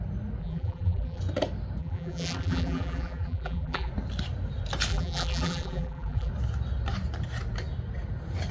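Craft knife blade scoring and slicing thin cardboard along a ruler on a cutting mat: a few irregular scratchy strokes, with the card rustling as it is handled, over a low steady hum.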